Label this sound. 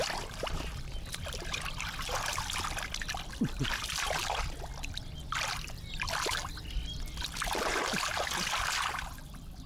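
water splashing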